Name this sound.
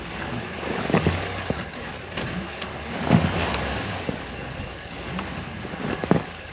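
wind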